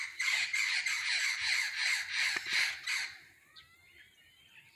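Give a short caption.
Green parrots squawking from the treetops.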